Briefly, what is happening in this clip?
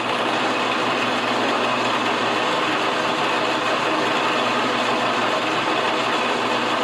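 Milling machine spindle running steadily with a center drill chucked in it, being tried as an engraving tool.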